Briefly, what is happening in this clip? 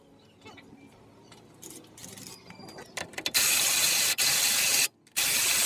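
Hand tools working on a vehicle's wheel hub during a bearing replacement: metal clicks and clinks with a fast run of ratchet-like clicking.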